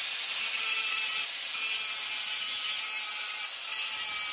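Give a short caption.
Angle grinder grinding a steel square-tube frame.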